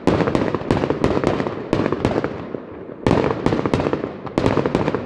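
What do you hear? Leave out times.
Large professional fireworks display.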